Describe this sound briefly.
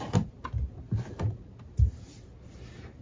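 Mostly near silence.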